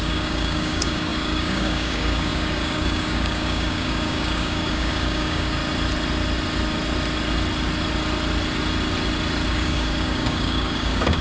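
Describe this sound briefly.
An engine running steadily at idle, an even hum with a low rumble.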